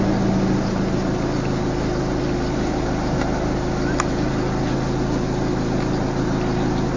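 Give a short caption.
A car engine idling steadily, a low even hum.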